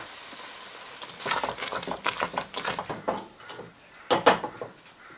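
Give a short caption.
Wooden spatula stirring thick cooking fruit mash in a metal pot.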